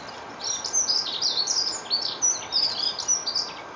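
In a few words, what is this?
songbird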